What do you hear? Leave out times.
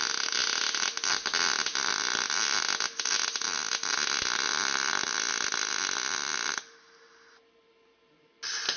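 MIG welding arc crackling as 0.8 mm wire plug-welds a thin sheet-metal repair patch through drilled-out spot-weld holes.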